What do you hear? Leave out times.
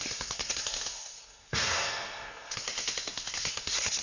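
Airsoft electric guns firing on full auto: rapid, even chatter of shots in long bursts with short pauses between them.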